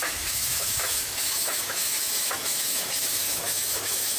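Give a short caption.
Small electric motor of a homemade miniature tractor running with a steady hum and whine and an occasional click.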